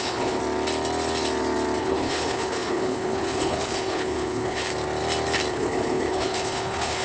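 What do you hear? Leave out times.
Backpack brush cutter engine running steadily at cutting speed, its pitch wavering slightly as the throttle shifts, with frequent sharp ticks and clicks as the cutting head goes through grass and weeds.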